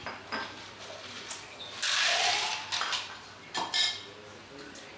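Spoons and chopsticks clinking and scraping against ceramic and steel bowls during a shared meal, with a louder noisy stretch about two seconds in and a sharp clink near four seconds.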